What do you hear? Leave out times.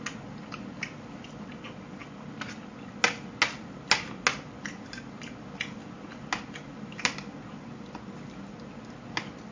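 Knife and fork clicking and tapping against a plate while food is cut and eaten, with quiet chewing. Scattered clicks.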